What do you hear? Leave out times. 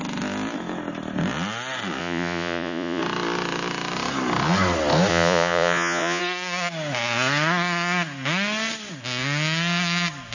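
A 1977 Suzuki RM125 dirt bike's single-cylinder two-stroke engine being ridden hard, revving up and dropping back over and over as it shifts and throttles.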